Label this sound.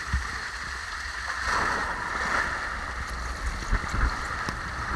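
water slide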